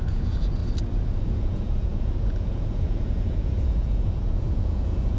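Steady low road rumble inside a moving vehicle's cabin: tyre and engine noise while driving.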